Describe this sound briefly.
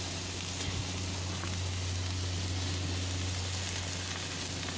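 Steaks sizzling on a hot ridged grill grate: a steady hiss with scattered small pops and crackles, over a steady low hum.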